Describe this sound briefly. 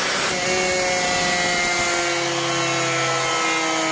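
Yamaha RX-King's 135 cc two-stroke single running hard on a chassis dynamometer through its aftermarket exhaust, its pitch shifting as it is revved.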